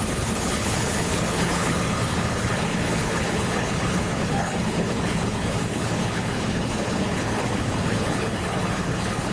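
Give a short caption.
Container freight train hauled by a Class 68 diesel locomotive running past, a dense steady rumble of wheels on rail with a low engine hum.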